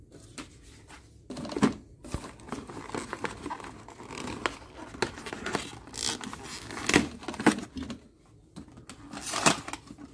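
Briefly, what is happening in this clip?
Cardboard and plastic packaging rustling and crinkling as aquarium-kit parts are handled by hand, with scattered knocks and bumps against the glass tank.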